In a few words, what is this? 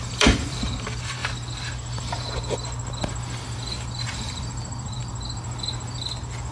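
electric drill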